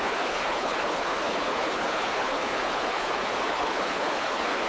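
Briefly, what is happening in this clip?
Steady rushing water: a creek running over rapids and water spilling down the stepped concrete weirs of a fish ladder, an even, unbroken roar.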